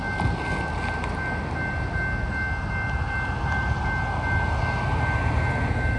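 A grade-crossing bell rings steadily over the low rumble of an approaching BNSF intermodal freight train, which slowly grows louder.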